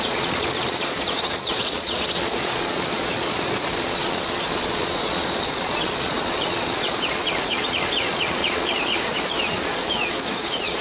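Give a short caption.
Summer insects droning in a steady high-pitched whine.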